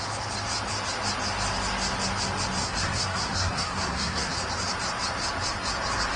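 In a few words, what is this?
cicada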